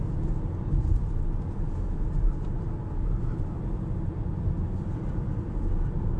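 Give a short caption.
Cabin noise inside a 2021 Mazda CX-5 with the 2.5-litre turbo four-cylinder, driving on a road: a steady low rumble of tyres and engine.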